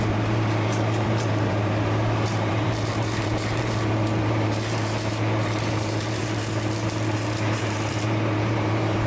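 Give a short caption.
Stick welding with a thin 6013 electrode.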